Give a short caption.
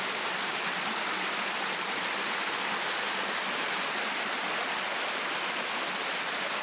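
Shallow waterfall water rushing and splashing over rock slabs close by, a steady, even rush.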